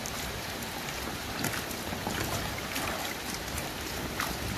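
Steady outdoor background noise with faint, scattered small clicks and ticks.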